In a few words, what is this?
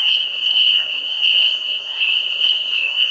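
frog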